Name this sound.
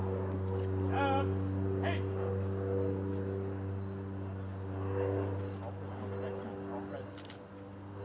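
voices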